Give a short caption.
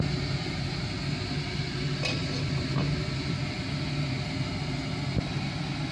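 A glass pot lid clinks against a metal cooking pot as it is set on.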